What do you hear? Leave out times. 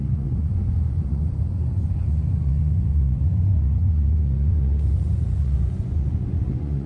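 Car engines rumbling steadily and loudly as vehicles drive past.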